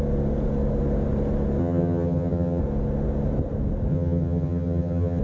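Benelli TRK 502 X's parallel-twin engine cruising at a steady road speed, a constant drone under a heavy rush of wind and road noise.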